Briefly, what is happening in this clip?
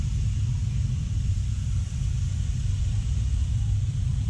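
A motor running steadily, with a loud low rumble and an even hiss above it.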